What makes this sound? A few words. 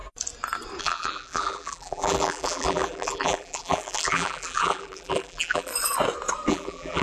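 ice chewing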